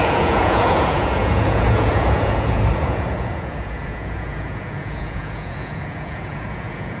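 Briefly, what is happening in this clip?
Tokyo Metro Ginza Line 1000-series train pulling out of the station and running past alongside the platform. The rumble builds.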